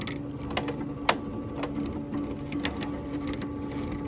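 SWF MAS-12 embroidery machine jogging its cap frame through a trace of the design outline, without stitching: a steady motor hum with short breaks and a few sharp clicks, the loudest about a second in.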